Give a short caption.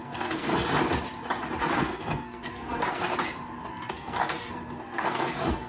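Refrigerator door ice dispenser running.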